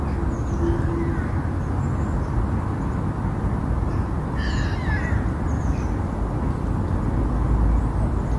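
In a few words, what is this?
crow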